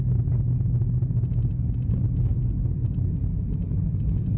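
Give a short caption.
Steady low rumble of a car driving along a road, heard from inside its cabin.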